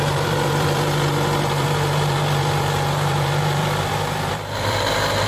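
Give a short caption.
Kubota MU5501's four-cylinder diesel engine running steadily under load while the tractor works the field with a rear-mounted rotary tiller.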